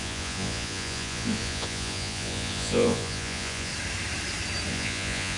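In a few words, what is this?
outdoor ambience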